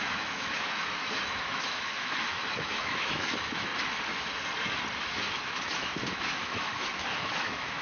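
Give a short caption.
Long, heavy freight train of open coal wagons rolling by: a steady rolling rumble of steel wheels on rail, with frequent irregular clacks as the wheels cross rail joints and points.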